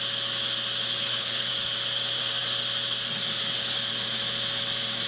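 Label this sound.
table saw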